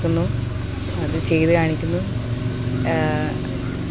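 Speech: a person talking in short phrases over a steady low background hum.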